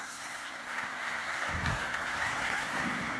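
Audience applause, a steady dense clatter of many hands that swells slightly, with a brief low thump about one and a half seconds in.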